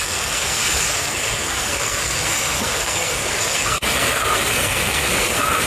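Steady, faint hiss of open forest ambience. About four seconds in it cuts off abruptly and starts again, and a few short high chirps follow, about one a second.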